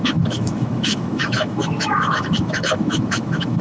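Marker pen writing on paper: a quick run of short, high squeaks and scratches, one per pen stroke, with a slightly longer squeak a little after two seconds in.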